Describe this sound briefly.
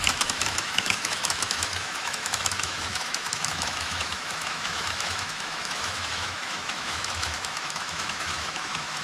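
HO-scale model trains rolling across a model truss bridge on KATO Unitrack: a steady clatter of small wheels on the rails with rapid clicking at the rail joints.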